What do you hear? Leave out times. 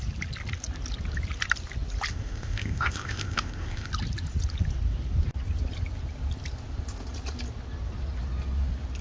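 Hands sloshing and squeezing raw chicken intestines and soft eggs in a steel bowl of water, with splashing and dripping as the intestines are lifted out. A steady low rumble runs underneath.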